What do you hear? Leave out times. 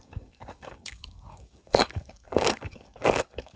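Close-miked chewing of rice cake soup with dumplings, wet mouth sounds, with many sharp clicks of a wooden spoon against a glass bowl.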